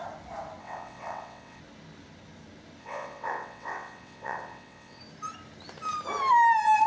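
Dogs barking in a shelter kennel: a run of about four barks, then four more about halfway through. Near the end comes a long whine falling in pitch, the loudest sound.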